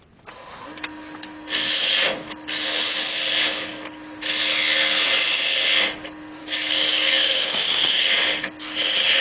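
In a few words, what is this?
wood lathe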